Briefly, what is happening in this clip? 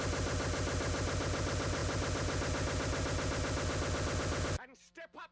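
Speedcore track.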